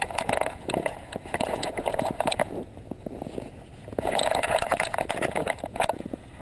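Irregular knocks, clicks and scraping from a GoPro Hero2 in its housing strapped to a trotting dog: the loosely fitted mount jostling and the dog's fur rubbing on the case, all muffled by the housing. The knocks thin out about three seconds in and come thick and loud again after four seconds.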